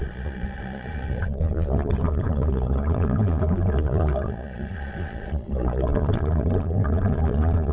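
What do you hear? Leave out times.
Scuba diver breathing through a regulator underwater.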